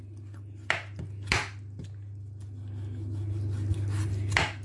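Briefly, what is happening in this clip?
Chef's knife cutting the peel off a butternut squash on a wooden chopping board.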